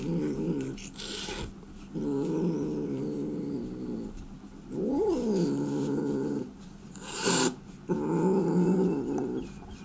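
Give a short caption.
An angry domestic cat growling in long low rumbles, one after another.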